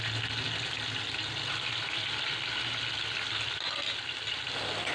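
Marinated chicken pieces frying in warm oil in a metal pot: a quiet, steady sizzle, with a short clatter about four seconds in.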